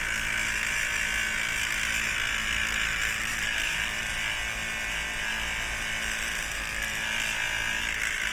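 Small electric fan running steadily: an even whir with a low hum underneath.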